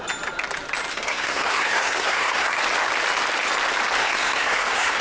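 Studio audience applauding: the clapping builds over the first couple of seconds, then holds steady.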